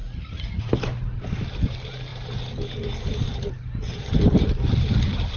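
Spinning reel being cranked to reel in a hooked fish. The noise grows louder from about four seconds in.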